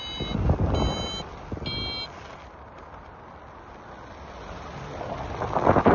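Paragliding variometer beeping three times, about a second apart: its climb tone, the sign of rising air. Wind buffets the microphone throughout, gusting loudest about half a second in and again near the end.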